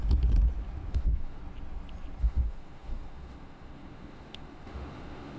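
A loud, uneven low rumble, heaviest in the first second and a half and briefly again a little later, with a few faint clicks.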